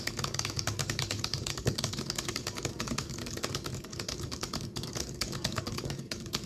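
Fast typing on an HP laptop's chiclet keyboard: a quick, uneven stream of plastic key clicks, many strokes a second.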